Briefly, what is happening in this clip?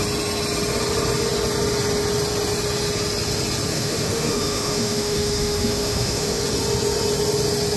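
Wood-Mizer LX250 band sawmill running steadily as it saws along a large horse chestnut log, a constant mechanical drone with a steady hum through it.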